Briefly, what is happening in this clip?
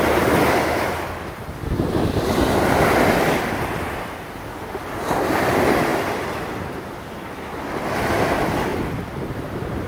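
Small river waves breaking and washing up a sandy beach.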